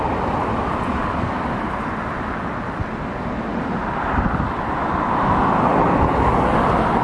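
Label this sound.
road traffic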